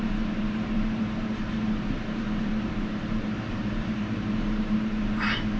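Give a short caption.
Steady low electrical or fan-like hum throughout, with a few faint short scrapes of a sculpting tool against clay.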